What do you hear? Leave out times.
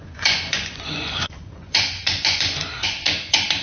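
Click-type torque wrench working the cylinder-head stud nuts up to 40 ft-lbs: a string of sharp metallic clicks, some single and some in quick runs, as the wrench ratchets and releases at the set torque.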